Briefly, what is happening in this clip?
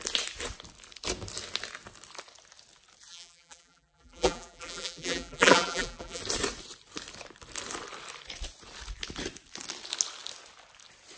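Hands squeezing, stretching and folding a thick, sticky slime full of foam beads, giving dense crackling and popping as air pockets burst. It comes in bouts.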